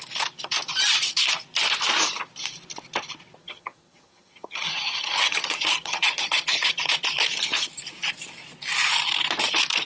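Scissors snipping through a sheet of printer paper in a run of quick cuts, with a pause of about a second and a half midway.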